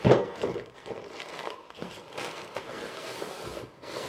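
Plastic wrapping rustling and a cardboard box being handled as a heavy plastic-wrapped metal sliding table is shifted in it. There is a knock a fraction of a second in and a few lighter knocks after.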